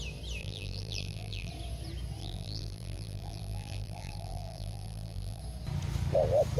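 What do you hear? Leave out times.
Spotted doves cooing.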